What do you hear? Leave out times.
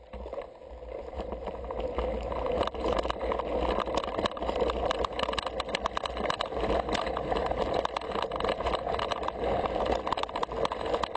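Single-speed 29er mountain bike riding fast down a dirt singletrack, heard from a camera mounted on the bike or rider: a continuous rattle of tyres and frame over the rough trail, with dense small knocks from bumps and a steady low rumble.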